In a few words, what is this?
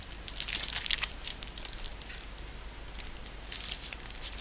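paper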